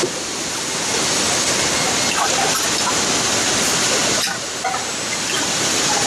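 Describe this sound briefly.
Car assembly-line factory noise: a steady rushing hum of machinery and air, with a few short metallic clicks and clanks from the wheel-fitting equipment. The background level changes abruptly a few times.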